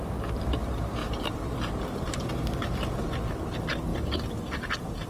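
Close-up chewing of a mouthful of fried chicken burger, with many small irregular wet mouth clicks. The breadcrumb coating is soft, with no crunch.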